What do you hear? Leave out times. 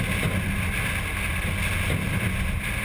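Steady wind rush over a hood-mounted camera, with the drone of a 1951 Packard's straight-eight engine running at cruising speed underneath.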